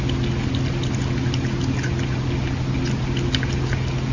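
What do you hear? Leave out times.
A cat licking and chewing the juices and scraps of raw rabbit food off a paper plate: scattered small wet tongue clicks and smacks, a few louder, over a steady low hum.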